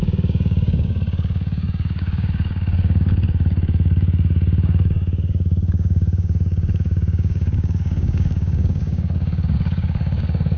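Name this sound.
motor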